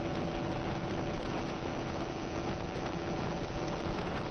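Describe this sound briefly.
Towing motorboat's engine running steadily at speed, heard from on board, with a steady hum over a rush of water and wind noise.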